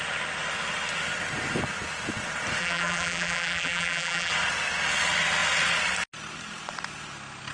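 GAZ-3409 Bobr tracked snow-and-swamp vehicle with its Cummins 2.8-litre diesel running steadily under a loud hiss that swells as it moves through the water. The sound cuts off suddenly about six seconds in and resumes as quieter engine running.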